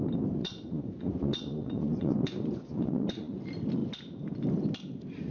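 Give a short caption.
Hammer blows in stone masonry work.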